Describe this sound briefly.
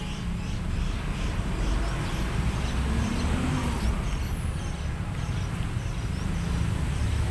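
Outdoor ambience: a steady low rumble.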